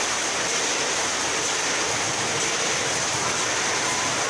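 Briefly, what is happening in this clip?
GPM automatic case packer for bagged legumes and rice running: a steady mechanical whir with a high hiss and faint regular clicks.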